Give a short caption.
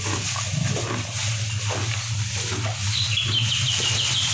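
A cow feeding on fresh green grass among dry straw.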